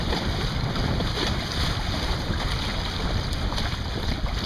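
Wind buffeting the microphone aboard a small sailing proa under way, a heavy uneven rumble, with water washing against the hull and faint light splashes.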